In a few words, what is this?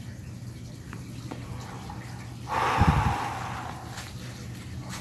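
breath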